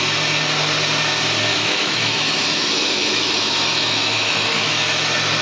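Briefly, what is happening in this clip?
1954 Hoover Model 64 upright vacuum cleaner running steadily while pushed over carpet, its motor holding an even pitch and level throughout.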